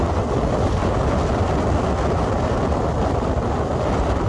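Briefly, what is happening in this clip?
Sandrail (dune buggy) engine running steadily as it drives across the sand, under a loud, steady rush of wind noise on the microphone.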